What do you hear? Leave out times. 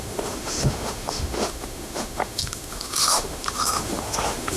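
A person biting and chewing crisp, charred barbecued salmon close to a clip-on mic: crunching and small wet mouth clicks.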